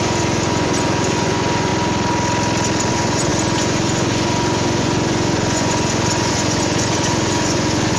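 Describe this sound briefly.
Riding lawn mower's engine running steadily under way over rough ground, with a thin steady whine over the engine note.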